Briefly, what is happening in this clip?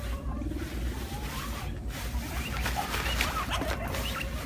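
Guinea pigs making short, soft squeaks and rustling through hay and bedding as they scurry around.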